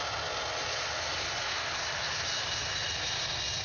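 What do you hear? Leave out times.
Douglas DC-8-72's four CFM56 turbofan engines at takeoff power on the takeoff roll.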